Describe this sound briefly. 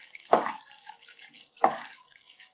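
A spatula stirring thick chicken tikka masala gravy in a pan.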